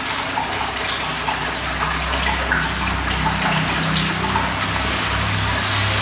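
Cloth towel rustling as it is rubbed over a wet kitten's fur, with small clicks and a faint low hum from about one and a half seconds in.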